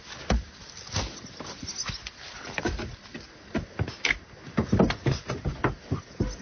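Goat hooves stepping and shuffling over grass and wooden boards: a string of irregular taps and knocks, the loudest about four and a half seconds in.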